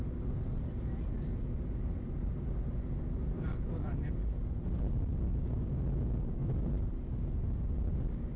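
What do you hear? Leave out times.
Steady road and engine noise inside a car's cabin cruising at highway speed.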